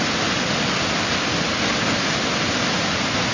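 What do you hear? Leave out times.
Loud, steady rush of white water pouring over a waterfall.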